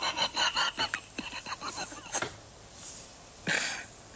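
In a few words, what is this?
laughter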